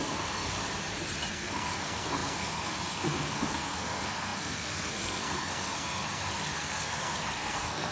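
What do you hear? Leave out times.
GD 210 dry offset bucket printing machine running: a steady mechanical hiss and rumble.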